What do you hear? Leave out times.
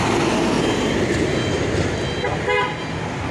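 Mitsubishi Fuso dump truck's diesel engine running as the truck reverses slowly into position to tow.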